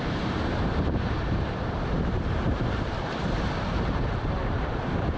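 Whitewater rapids of a river at high water (about 3000 cfs) rushing and churning around an inflatable raft, with wind buffeting the microphone.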